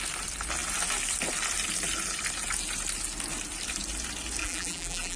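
Breaded fish frying in hot oil in a frying pan: a steady sizzle with many small crackles.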